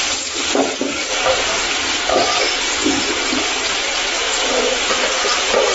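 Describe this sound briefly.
Chicken thighs frying in oil in a pan: a faint, steady sizzle, with a few soft taps now and then.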